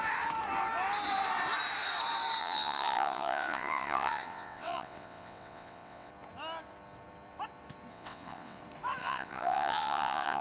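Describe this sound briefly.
Shouting and cheering voices of players and spectators, coming in bursts, with scattered short claps or thuds.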